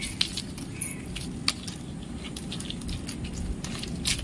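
Coconut palm leaflets being bent, pulled and tucked under one another by hand in a weave, giving an irregular run of crisp rustles, clicks and scratches over a low steady background rumble.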